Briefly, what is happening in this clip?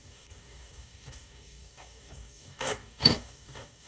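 Paper towel rubbing over a sanded glass 3D-printer bed, a faint low scrubbing, wiping away the water and sanding dust. A few short sharp knocks come through.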